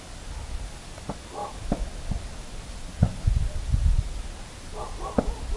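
A distant aerial fireworks display: a handful of shells bursting in sharp bangs, with a low rumbling boom around the middle.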